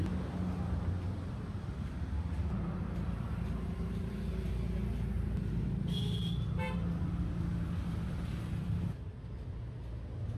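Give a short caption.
Street traffic noise: a steady low engine hum.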